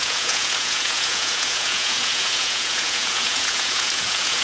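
Pork belly, onion and cabbage sizzling steadily in a frying pan, with a few sharp crackles of spattering fat. No oil was added: the pork is frying in its own rendered fat.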